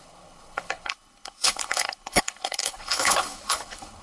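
Metallised foil pouch crinkling and crackling in the hand as it is opened and coiled leather shoelaces are pulled out of it. The sound comes as an irregular run of sharp crackles, loudest and densest in the second half.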